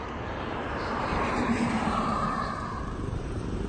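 A vehicle passing on the road alongside, its tyre and engine noise swelling to a peak about halfway through and then fading.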